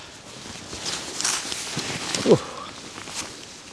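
Rustling and sharp clicks of a heavy hiking backpack and waterproof clothing being handled and hoisted, with a short falling groan of effort about two and a half seconds in.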